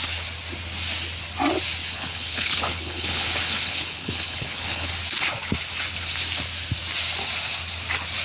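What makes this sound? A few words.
elephant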